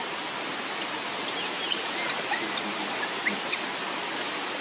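Steady outdoor ambient hiss, with a few faint, short high chirps scattered through the middle.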